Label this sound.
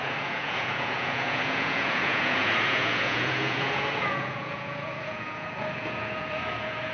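bus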